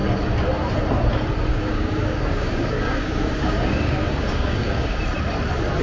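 Street ambience: indistinct voices of passers-by over a steady low rumble of traffic.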